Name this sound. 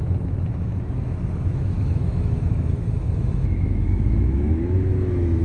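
motorcycle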